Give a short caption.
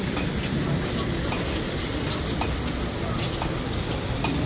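Steady outdoor hiss in a park.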